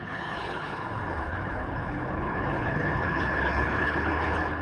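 Off-road 4x4 engine running close by, a steady low hum under a rushing noise that builds over the first second or two and then holds steady.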